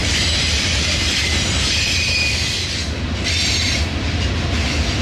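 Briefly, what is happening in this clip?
Mixed freight train cars rolling past close by: a steady rumble of steel wheels on rail, with clicking over the rail joints and occasional high wheel squeal.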